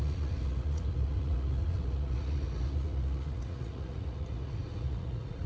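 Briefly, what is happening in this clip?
Low steady rumble of a parked car's idling engine and air conditioning, heard from inside the cabin.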